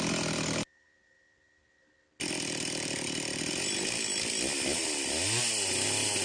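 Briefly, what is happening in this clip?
Two-stroke chainsaw cutting into a log, its engine revving up and dropping back again and again as the chain bites and lets off.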